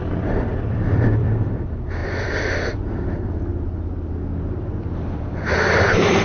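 A person breathing out sharply twice, close to the microphone: once about two seconds in and again near the end, over a steady low rumble.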